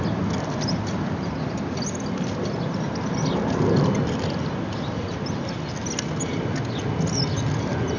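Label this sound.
seagull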